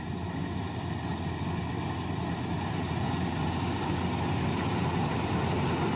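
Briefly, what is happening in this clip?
Rice combine harvester's engine and machinery running steadily.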